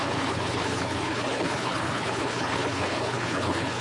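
Electric fan running steadily: an even hiss with a low hum.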